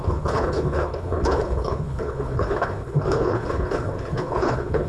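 Tabletop rod hockey game in play: a steady plastic rattle of rods being pushed, pulled and spun, with irregular sharp clicks as the players strike the puck.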